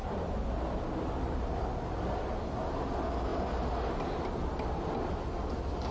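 Hand-turned coax cable prep tool being worked around the end of a coaxial cable, its blade scraping into the jacket to score it without cutting through, with a few light clicks in the second half, over a steady low hum.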